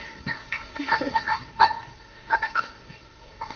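Small Chihuahua-pug mix dog making a series of short, quiet, high-pitched whines, the sound of a dog excitedly greeting its owner.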